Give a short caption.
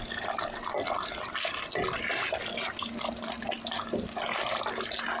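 Thick curry gravy bubbling and spitting in a steel karahi, a continuous patter of small pops with a few sharper clicks as a wooden spoon stirs and knocks against the pan. The masala is cooked down to the stage where the oil separates from the gravy.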